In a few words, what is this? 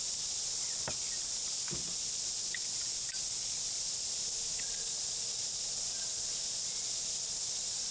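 ambience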